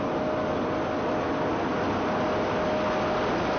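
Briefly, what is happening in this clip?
Class 45 'Peak' diesel-electric locomotive's Sulzer twelve-cylinder engine running as the locomotive moves slowly past, growing steadily louder as its engine room comes alongside.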